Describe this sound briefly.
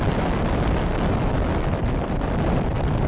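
Strong wind buffeting the microphone in a loud, steady rumble, over the rush of the flooded, muddy Indus River.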